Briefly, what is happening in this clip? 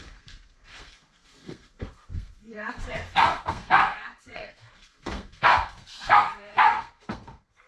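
Dogs barking repeatedly in short volleys.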